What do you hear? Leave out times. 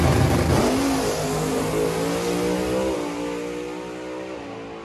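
Turbocharged 2JZ inline-six in a Camaro race car running steadily at low speed, heard from inside the cabin.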